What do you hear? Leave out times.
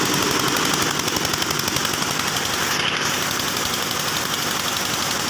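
Yanmar TF105R single-cylinder diesel engine running steadily, driving a belt-driven twin-cylinder piston air compressor pump, with a fast even pulsing beat.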